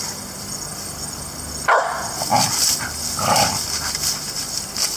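Dog barking: one sharp, loud bark about two seconds in, then two softer barks about a second apart.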